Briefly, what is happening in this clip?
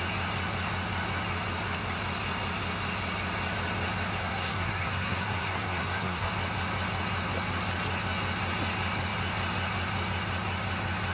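A steady low mechanical throb with a fast, even pulse, like an engine idling, over a constant hiss.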